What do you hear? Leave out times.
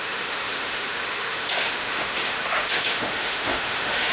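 Chopped onion frying in oil in a pan at medium heat: a steady, soft sizzle, with a few sharp clicks and knocks scattered through it.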